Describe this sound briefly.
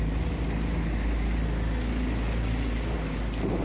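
Car driving through wet lanes in the rain, heard from inside the car: a steady low engine rumble under the hiss of tyres on the wet road and rain.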